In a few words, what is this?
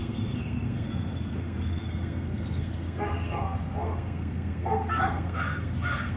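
crow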